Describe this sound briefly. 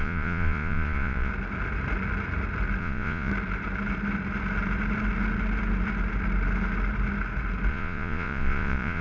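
Snowmobile running at a steady cruising speed, its engine note holding even.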